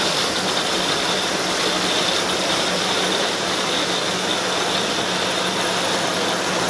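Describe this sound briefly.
Gleaner M2 combine running steadily while it harvests corn: engine and machinery noise with a faint steady whine.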